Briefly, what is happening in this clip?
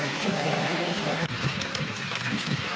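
Wind buffeting the microphone: a steady, loud rushing noise with a gusting low rumble.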